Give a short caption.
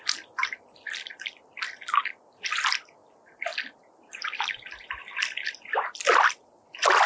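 Small lake waves lapping against the shore as a run of short, irregular splashes.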